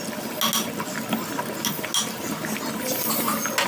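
A spoon clinking against the cooking pot several times in sharp, separate clicks, over the faint sound of rice boiling in water.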